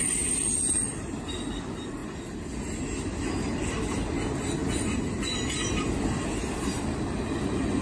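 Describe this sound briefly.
Loaded autorack freight cars rolling past close by: a steady rumble of steel wheels on the rails.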